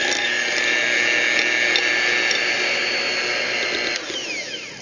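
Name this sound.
hand mixer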